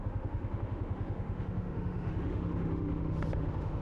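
Yamaha Sniper 150's single-cylinder four-stroke engine idling steadily, with an even low pulsing.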